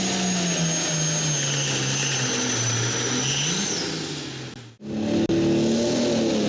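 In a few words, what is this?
tractor engine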